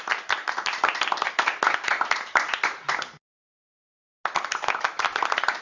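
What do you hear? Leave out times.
Applause: many hands clapping in a dense patter.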